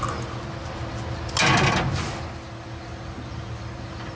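A single sudden knock about one and a half seconds in, dying away over about a second, over a faint steady hum.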